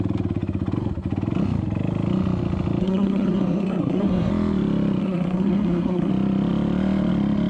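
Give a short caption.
Kawasaki KX250F four-stroke single-cylinder dirt bike engine running steadily at idle.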